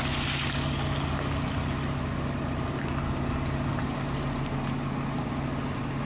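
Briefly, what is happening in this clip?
Ford Expedition SUV driving slowly up and past on the pavement, engine running and tyres rolling.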